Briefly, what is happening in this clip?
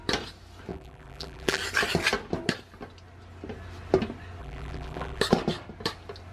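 Metal fork clinking and scraping against a stainless steel pan as raw seasoned pork chops are turned and mixed, in irregular clinks and knocks over a steady low hum.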